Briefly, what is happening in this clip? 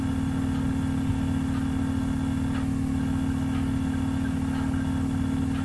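Steady low electrical hum of background room noise.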